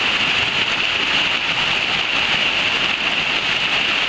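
Loud, steady rush of stream water cascading down a natural rock water slide, a continuous hiss with no break.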